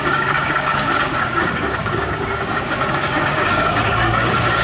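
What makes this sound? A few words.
bulldozer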